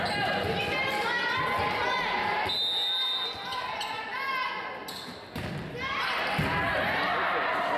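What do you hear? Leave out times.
Players and spectators calling out in an echoing gymnasium.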